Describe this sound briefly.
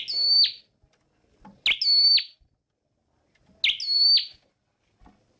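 Common tailorbird calling.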